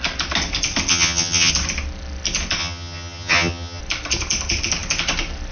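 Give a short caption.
Typing on a computer keyboard.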